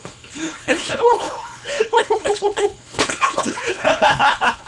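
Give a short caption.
A wound-up towel snapped like a whip.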